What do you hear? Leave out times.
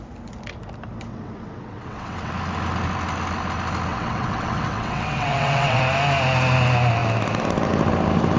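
Petrol chainsaw running steadily at high revs.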